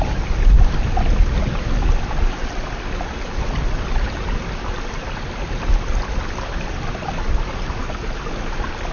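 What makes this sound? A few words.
wind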